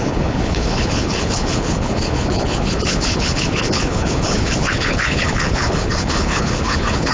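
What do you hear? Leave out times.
Blue colored pencil shading on paper in quick back-and-forth strokes, a dry scratchy rubbing, over a steady low background rumble.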